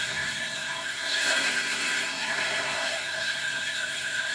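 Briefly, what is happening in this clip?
Eleksmill desktop CNC mill cutting a square pocket in particle board: the spindle runs with a steady whine, with repeated bursts of cutting noise and tones that rise and fall as the machine moves.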